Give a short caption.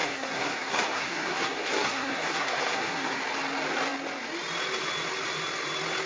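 Cordless stick vacuum cleaner running as it is pushed over a rug: a steady motor whine over rushing air.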